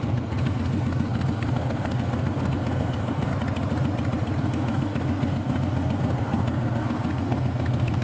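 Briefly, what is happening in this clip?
Harley-Davidson Softail Slim's V-twin idling steadily through a Bassani aftermarket exhaust.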